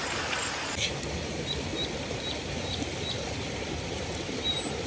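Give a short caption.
Outdoor ambience.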